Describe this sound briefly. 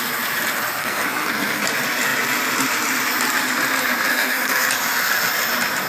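H0-scale model of a Glasgow Coronation tram running along a layout, its small mechanism and wheels giving a light rattle with scattered sharp clicks over the track, against a steady hiss.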